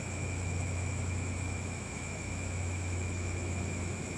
Soundscapes > Nature
250729 2927 PH Breezy night in a calm Filipino suburban area
Breezy night atmosphere in a calm Filipino suburban area. (take 2) I made this recording at about 1:40AM, from the terrace of a house located at Santa Monica Heights, which is a costal residential area near Calapan city (oriental Mindoro, Philippines). One can hear the atmosphere of this place during a warm breezy night, with light wind in the leaves and plants, crickets and insects chirping, and in the distance, some human voices, machineries, cows mowing, dog barking, and more. Recorded in July 2025 with an Olympus LS-P4 and a Rode Stereo videomic X (SVMX). Fade in/out applied in Audacity.
ambience, atmosphere, barking, breeze, Calapan-city, calm, chirp, chirping, chirrup, cow, cows, crickets, distant, dog, dogs, field-recording, insects, mowing, night, Philippines, soundscape, suburban, voices